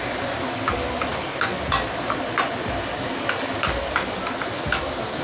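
Wooden spatula stirring chicken pieces in sauce in a stainless-steel wok, with a light sizzle and scattered clicks and taps of the spatula against the pan, which stop near the end.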